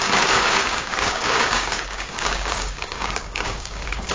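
Plastic Maggi instant-noodle pack crinkling as it is shaken and tipped out, with small clicks of dry noodle pieces dropping onto a plate. The crinkling is busiest in the first two seconds.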